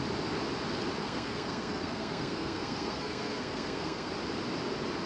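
Steady rush of sea surf mixed with wind, with no separate breaks standing out.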